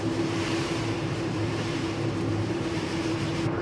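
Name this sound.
pouring sugar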